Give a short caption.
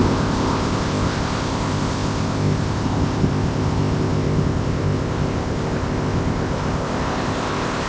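Heavy surf.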